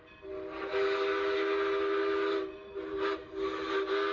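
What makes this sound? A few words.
steam whistle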